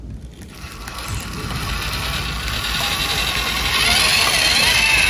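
Toy tractor's small electric motor and plastic gears whirring as it drives. The sound grows louder as the tractor comes close, then cuts off suddenly near the end.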